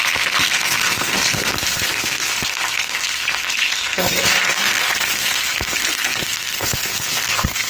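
Hot oil sizzling and crackling in a kadai, with many sharp pops of spattering. A little past halfway the sizzle gets louder and brighter as chopped onion, green chillies and curry leaves go into the oil.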